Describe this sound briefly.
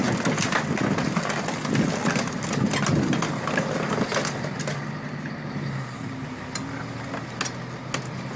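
A heavy tracked machine's steel crawler track rolling over a sedan and crushing it: many sharp cracks and crunches of the car body and glass giving way, over the steady hum of the machine's diesel engine.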